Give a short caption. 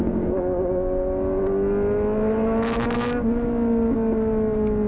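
Kawasaki Z900's inline-four engine through an Arrow full-system exhaust, heard from the rider's seat while riding. The engine note climbs and falls back several times.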